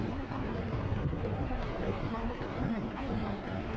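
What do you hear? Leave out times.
A steady rushing noise of wind and sea waves.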